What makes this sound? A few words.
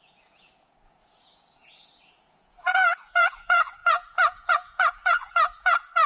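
turkey call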